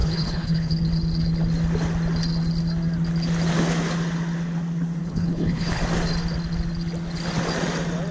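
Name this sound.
lake waves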